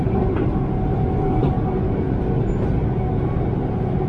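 Steady low rumble of an electric train running on the track, heard inside the passenger car, with a faint steady whine over it.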